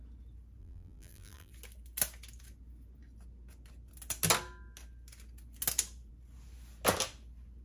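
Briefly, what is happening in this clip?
Kitchen shears cutting through raw crab shell and legs.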